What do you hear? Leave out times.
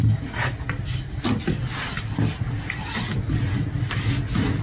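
Kitchen food-preparation sounds.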